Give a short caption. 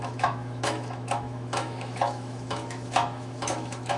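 A press working an AK rifle barrel back into its trunnion.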